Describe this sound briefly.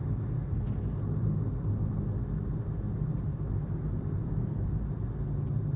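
Steady road and engine rumble of a moving car, heard from inside the cabin.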